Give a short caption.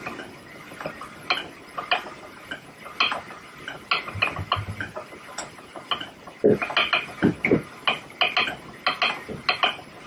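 Wooden treadle spinning wheel running.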